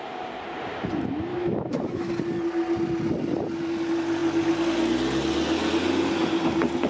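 Level crossing barrier mechanism running as the barriers rise after a train has passed: a steady single-pitched hum that starts about one and a half seconds in and cuts off sharply near the end, with a lower sound falling in pitch beneath it.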